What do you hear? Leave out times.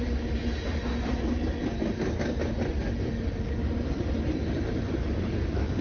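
Freight cars of a manifest train rolling past close by: a steady, loud rumble of steel wheels on rail with a clickety-clack of wheel clicks.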